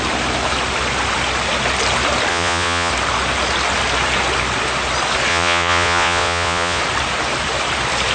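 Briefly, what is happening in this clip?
Shallow river flowing steadily over riffles: a continuous rush of running water, with a couple of faint ticks.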